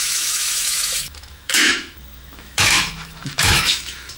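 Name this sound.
kettle filling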